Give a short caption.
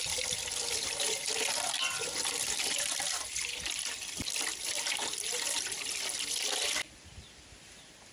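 Wet squelching and slapping of raw chicken intestines being kneaded and scrubbed by hand with salt in a basin, the cleaning that cuts their dirt and slime.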